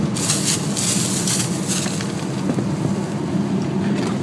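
Rustling and crackling in short bursts, loudest in the first two seconds, over a steady low hum.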